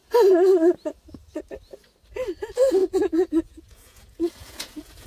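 A person crying: high, wavering sobs in two bursts, one at the start and one about two seconds in.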